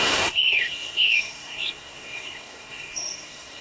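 A few faint, short bird chirps, mostly in the first two seconds, with a thin high note heard twice. A low steady hiss cuts off suddenly about half a second in.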